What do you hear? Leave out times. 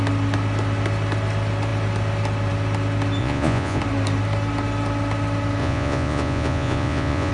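Concrete mixer truck's diesel engine running steadily with a low hum.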